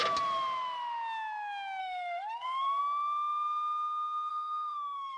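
A siren wailing. Its single tone falls slowly, swoops back up about two seconds in, holds, then falls again and fades out.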